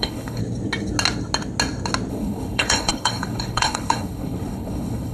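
A spoon clinking against the inside of a glass cup while stirring liquid: a dozen or so irregular, sharp clinks that stop about four seconds in.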